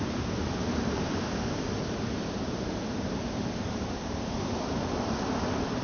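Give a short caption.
Ocean surf breaking and washing up a sandy beach: a continuous rush of foaming water that swells and eases.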